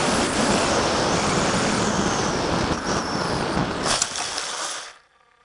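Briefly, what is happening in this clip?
Electric motor and propeller of an FX-61 Phantom flying wing whining high over heavy wind rush on its on-board camera microphone as it flies low.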